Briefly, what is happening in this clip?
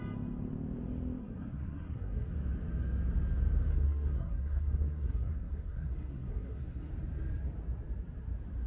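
City street traffic.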